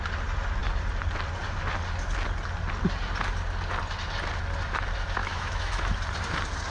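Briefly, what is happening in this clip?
Footsteps on a tarmac path, faint and irregular, over a steady low rumble.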